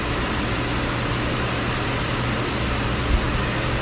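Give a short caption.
Steady hiss with a low hum underneath: the background noise of an online-meeting audio line.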